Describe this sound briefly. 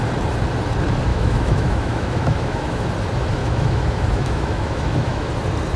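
Steady low rumble of a car's engine and tyres on a snowy road, heard from inside the cabin, with a few faint ticks.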